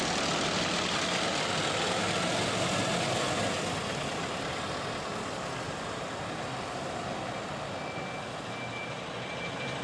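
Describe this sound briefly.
Diesel single-deck bus pulling away and passing close by.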